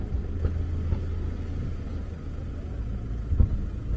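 Aerial fireworks display: a steady low rumble of bursts, with a sharper bang about three and a half seconds in.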